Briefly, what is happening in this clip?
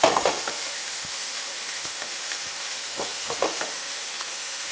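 Oil sizzling steadily in a frying pan of fried eggplant and browned onions, with a few short scrapes and knocks of a spatula against the pan.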